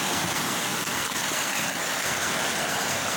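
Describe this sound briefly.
Small waves breaking and washing over rocks and sand at the water's edge, a steady rush of surf.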